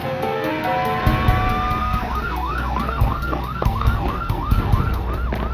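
Police car siren sounding a slow wail, then switching about two seconds in to a fast yelp of about three sweeps a second. Low thumps sound beneath it.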